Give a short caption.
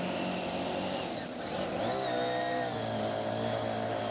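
Conley 4 hp single-overhead-cam V8 engine of a large R/C model speedboat running at speed.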